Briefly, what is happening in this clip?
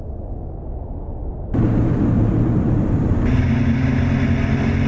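A low rumble slowly grows louder.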